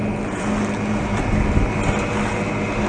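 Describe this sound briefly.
Chairlift top-station machinery running: a steady mechanical hum with several fixed tones that grows louder as the chair passes under the station and its bull wheel.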